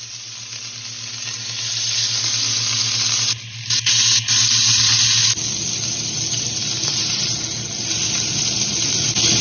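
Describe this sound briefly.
Fillet steaks sizzling as they sear in hot oil in a frying pan: a dense steady hiss that jumps and drops abruptly several times.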